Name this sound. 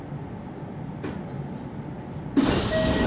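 train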